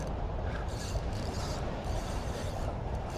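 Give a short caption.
Steady low rumble of wind on the microphone, with faint, irregular high ticks scattered through it.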